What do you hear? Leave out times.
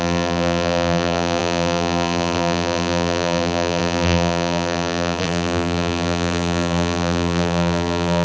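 Hotpoint NSWR843C front-loading washing machine in its final spin: the drum spinning at speed with a steady whir and hum that holds a few steady tones.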